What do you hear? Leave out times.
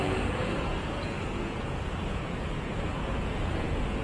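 Steady road traffic on a busy city street, cars and motorcycles running past.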